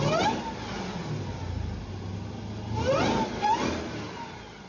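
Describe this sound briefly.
Jeep Grand Cherokee Trackhawk's supercharged 6.2-litre Hemi V8, fitted with a smaller supercharger pulley, idling with a steady low drone.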